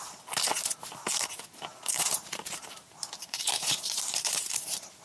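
Paper booklet pages being turned by hand: a faint run of short, crisp rustles and flicks that stops shortly before the end.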